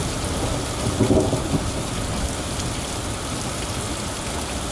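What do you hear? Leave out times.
Steady rain hissing throughout.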